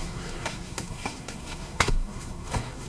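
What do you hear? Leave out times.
Trading cards and packs being handled on a table: scattered light clicks and taps.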